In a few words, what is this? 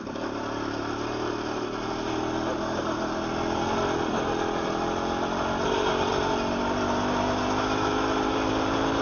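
motorcycle engine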